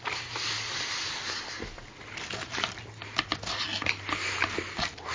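Close-miked chewing of a chicken burger, with many small soft mouth clicks over a faint low hum; near the end, a hand picking up fries.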